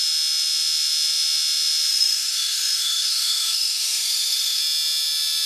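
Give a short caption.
Small brushed electric motor running steadily, giving a high-pitched whine with brush buzz, its pitch drifting slightly now and then.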